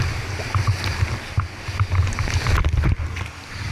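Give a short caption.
Whitewater rushing and splashing around a kayak running a rapid, heard through a helmet-mounted action camera. Water and spray strike the camera housing in repeated low thumps, with a few sharp knocks of splashes or paddle strikes.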